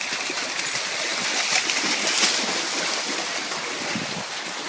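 Shallow stream running over stones while dogs wade and splash through it.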